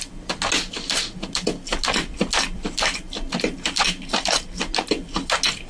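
A person chewing crayfish meat with the mouth closed: an irregular, quick run of wet mouth clicks and smacks.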